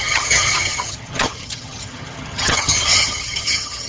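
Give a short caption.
Plastic Lasko table fan being broken up: a string of sharp cracks and knocks.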